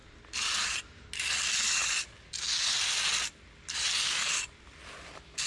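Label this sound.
trowel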